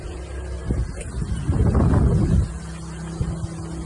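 Low steady hum of a motor running, with a louder low rumble swelling and fading about two seconds in.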